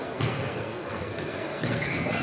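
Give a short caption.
Futsal play on a sports-hall floor: the ball being kicked and thudding on the boards, short high squeaks of shoes on the wooden court, and players shouting to each other, all echoing in the large hall.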